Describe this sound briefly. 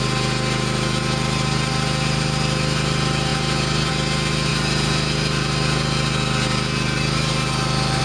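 Husqvarna riding lawn mower's engine running steadily as it drives along, heard from the seat.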